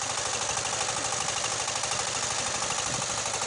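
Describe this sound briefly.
Two-wheel tractor engine running steadily under load while pulling a disc-and-ripper implement through the soil, with no sign of labouring.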